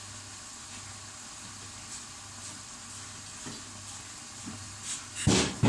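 Liver cooking in a pan, sizzling faintly and steadily over a low hum. Near the end come a few loud clattering knocks.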